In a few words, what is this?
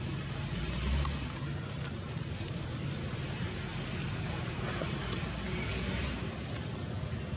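traffic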